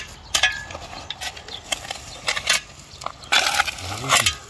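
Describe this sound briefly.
Steel shovel blade scraping and chopping into dry, stony soil as earth is shovelled back into a planting hole, with grit and pebbles rattling off the blade.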